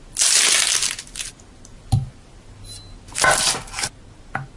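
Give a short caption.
A string of separate close-up food-preparation sounds: soft paste being scooped, cutting, and taps on a wooden tabletop, each one short with gaps between.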